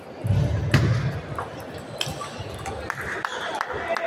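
Ping-pong balls clicking sharply on tables and paddles in a large echoing hall, quickening into a rapid run of clicks near the end, with a heavy low thud about half a second in.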